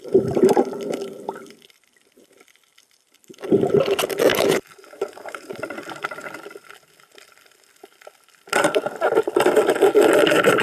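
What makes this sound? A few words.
water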